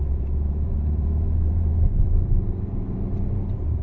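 Car engine and road noise heard from inside a moving car's cabin: a steady low rumble that changes about halfway through.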